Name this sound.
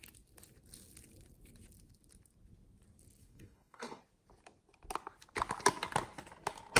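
plastic packaging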